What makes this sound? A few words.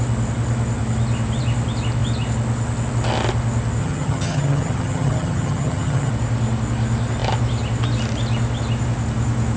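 machine hum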